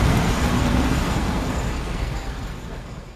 Legislative Yuan, Taipei City - labor protests
labor protests, Sony PCM D50 + Soundman OKM II